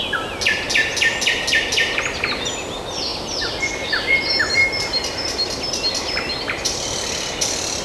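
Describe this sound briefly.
Nightingale singing.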